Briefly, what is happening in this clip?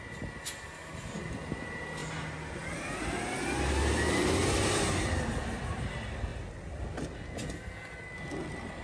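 Rear-loader garbage truck with a McNeilus body idling at the curb.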